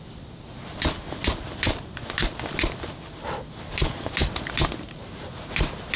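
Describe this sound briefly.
C-shaped fire steel striking a flint with tinder held against it: about eighteen sharp, ringing metallic clicks, mostly in quick runs of two or three, with short pauses between runs as the striker throws sparks onto the tinder.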